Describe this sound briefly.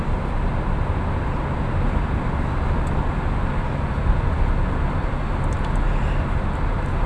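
Steady low rumble of a car on the move, heard from inside the cabin: engine hum and tyre and road noise.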